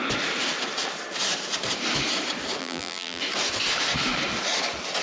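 Hands rubbing and pressing felt carpet fabric onto a glued board edge, pulling it tight: a soft, irregular scratchy rubbing.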